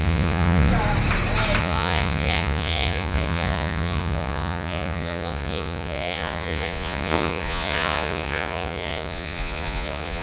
Nanxing St., Yilan City - Traditional Market
Market selling fruits and vegetables, Binaural recordings, Zoom H4n+ Soundman OKM II
Yilan County, Taiwan